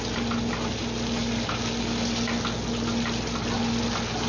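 Cabbage and carrot soup simmering in a stainless steel pan while a wooden spatula stirs it, with small scattered scrapes and taps of the spatula against the pan. A steady low hum runs underneath.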